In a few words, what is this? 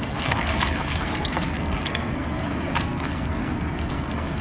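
outboard motor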